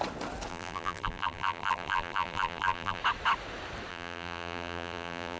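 Arctic fox giving a rapid series of about a dozen short, clucking yaps, about four a second, lasting some two and a half seconds.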